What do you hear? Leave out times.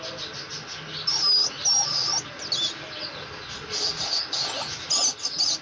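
Rats squeaking: rapid, high-pitched squeaks and chirps in busy spells.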